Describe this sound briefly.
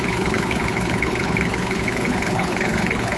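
Yanmar diesel engine in a Doosan forklift idling steadily on its test run after being installed, a continuous even engine note with a fine rapid ticking over it.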